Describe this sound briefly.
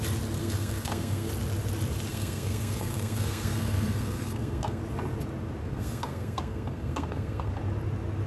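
Food sizzling as it fries in a pan, stirred with a utensil that clicks and scrapes against the pan again and again.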